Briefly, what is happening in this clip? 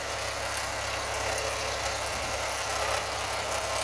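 Vintage tractor engine running steadily as it tows a gang of cylinder (reel) mowers across grass, the mower reels spinning as they cut.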